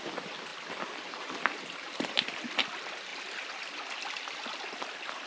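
Small woodland brook trickling and splashing over stones, a steady rushing hiss, with a few crunching footsteps on a gravel path about one and a half to two and a half seconds in.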